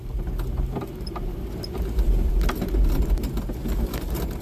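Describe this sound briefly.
Jeep Wrangler driving slowly over a rough dirt and gravel track: the engine runs low and steady while the body and loose items inside rattle and clink as it bounces.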